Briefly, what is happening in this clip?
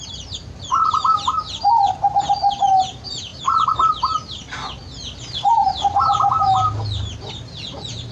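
Zebra dove (perkutut) singing.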